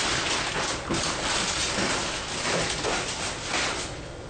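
Hands handling a small FPV quadcopter's carbon-fibre frame and wiring on a silicone work mat: rustling with about four light clicks and knocks, the loudest near the end.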